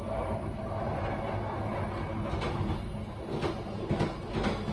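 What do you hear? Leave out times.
Passenger train running along the track, heard from its rear cab: a steady low rumble.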